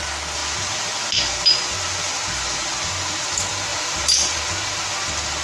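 A few light clicks and clinks of kitchen utensils, one with a brief high ring, over a steady background hiss.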